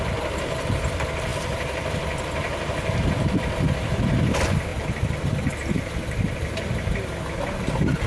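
A vehicle engine idling steadily, with one sharp click about four and a half seconds in.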